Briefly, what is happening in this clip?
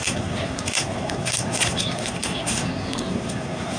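Stickerless plastic 3x3 Rubik's cube being turned by hand: a run of sharp, irregular clicks and clacks as the layers are twisted.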